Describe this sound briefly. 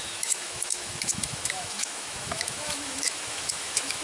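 Knife blade clicking and scraping against freshwater snail shells as they are pried and cracked open by hand: a quick, irregular series of sharp clicks.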